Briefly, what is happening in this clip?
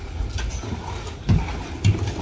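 Hammer blows.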